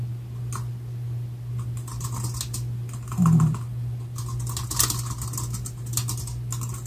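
Typing on a computer keyboard: runs of quick key clicks starting about one and a half seconds in, with short pauses between runs, over a steady low hum. A short low-pitched sound, the loudest thing here, stands out a little before halfway.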